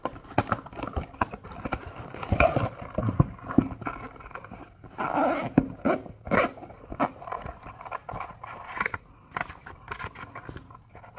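Cardboard packaging being opened and handled, then a zippered hard eyewear case being unzipped: an irregular run of scrapes, rustles and clicks.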